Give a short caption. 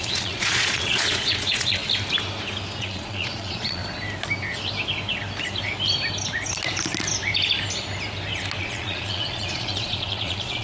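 Small songbirds chirping and singing in a steady stream of short phrases, over a steady low hum, with a few sharp clicks.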